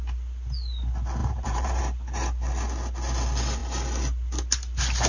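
Pen writing on a paper planner sticker: faint scratching strokes of the tip on the paper.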